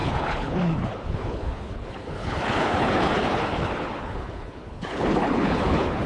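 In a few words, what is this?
surf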